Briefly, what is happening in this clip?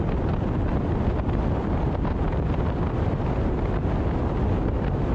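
Steady rush of wind buffeting the microphone over the road and tyre noise of a car travelling at expressway speed.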